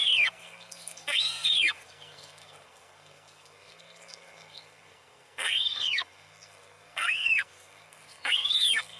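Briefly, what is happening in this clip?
Newly hatched white stork chick calling.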